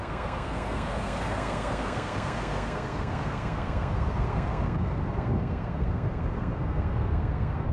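Four-engined Airbus A340 airliner's jet engines as it rolls along the runway, a steady rushing hiss. Wind buffets the microphone in a low rumble that grows from about halfway through.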